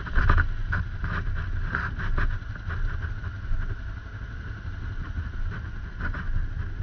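Off-road vehicle engines idling, a low steady rumble with a few short bumps.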